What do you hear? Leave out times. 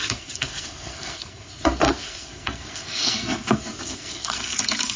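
Leather pieces and a small metal hand tool being handled and set down on a plastic cutting board: scattered knocks and clicks.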